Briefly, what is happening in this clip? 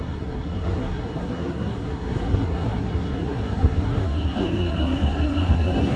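PCC tram running through a tunnel over curved track and points, its rumble building as it approaches and loudest as it passes, with squealing wheels and sharp clacks over the rail joints.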